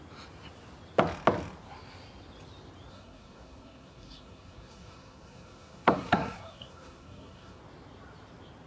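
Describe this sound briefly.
Knocking on a front door: two quick knocks.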